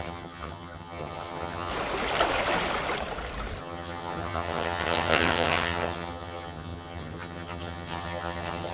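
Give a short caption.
Wind rumbling on the microphone while small waves wash against shoreline rocks.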